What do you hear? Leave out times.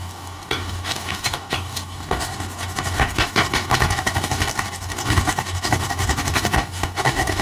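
Knife whittling a stick of green wood into a peg.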